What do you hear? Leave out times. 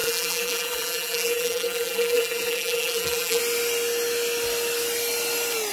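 Ryobi P713 18V cordless handheld vacuum running steadily: a constant motor whine over the rush of air as it sucks along a car's floor carpet.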